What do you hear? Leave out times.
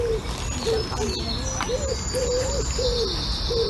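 Birds calling.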